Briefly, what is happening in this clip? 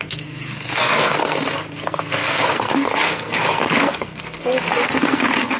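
River stones clattering as they are tipped out of a plastic tub onto a bed of other stones, in a series of irregular rattling pours.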